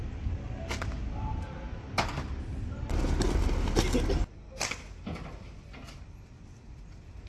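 Several sharp snaps, a second or more apart, over outdoor street noise, with a louder rustling, noisy stretch about two and a half to four seconds in.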